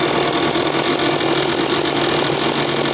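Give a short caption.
Chainsaw revving up and down again and again as it cuts through felled poplar wood.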